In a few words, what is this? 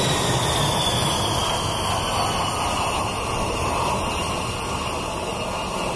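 jet engine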